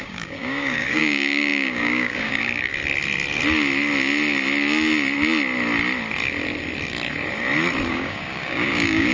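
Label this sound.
dirt bike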